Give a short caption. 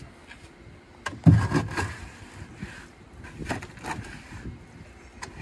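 Wet concrete being worked inside a skiff's hull with a wooden stick and by hand: scraping and knocking.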